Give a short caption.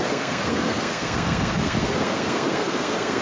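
Heavy surf breaking on the shore, a steady rush of white water, with wind gusting against the microphone in low rumbles.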